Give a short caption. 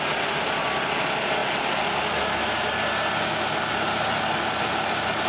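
Homemade sawmill driven by an old golf cart's engine, running steadily and loudly without letting up.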